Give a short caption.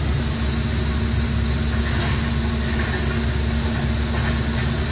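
Excavator diesel engine running steadily at close range, a loud even hum.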